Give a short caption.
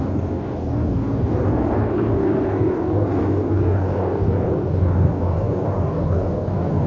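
Vought F4U Corsair's 18-cylinder Pratt & Whitney R-2800 radial engine and propeller droning steadily in flight, throttled back for a power-off stall.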